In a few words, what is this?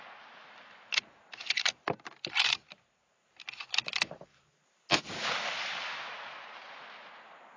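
rifle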